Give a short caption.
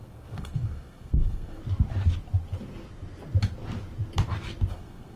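Soft clicks and low knocks of food and things being handled at a table.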